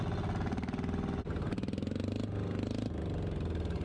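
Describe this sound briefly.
Motorized outrigger boat's (bangka's) engine running steadily while the boat is under way at sea.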